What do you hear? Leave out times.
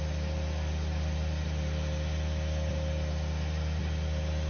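An engine idling steadily: a loud, even low hum with a steady higher tone over it, unchanging throughout.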